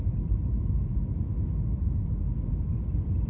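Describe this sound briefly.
Cabin noise of an Airbus A320-200 on final approach: a steady, loud rumble of engines and airflow with a faint steady whine.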